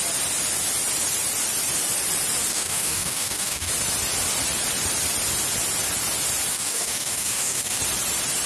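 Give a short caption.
CNC plasma cutter torch cutting steel sheet: the plasma arc and its gas jet make a loud, steady hiss.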